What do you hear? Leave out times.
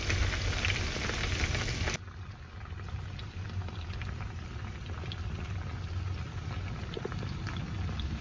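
Battered chicken wings deep-frying in hot oil in a pan: a steady sizzle dotted with small crackling pops.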